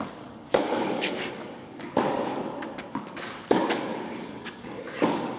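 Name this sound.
tennis ball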